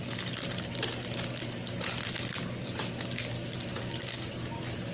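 Plastic candy packaging and plastic Easter-basket grass crinkling in scattered light rustles as small gummy candies are handled and dropped into baskets, over a faint steady low hum.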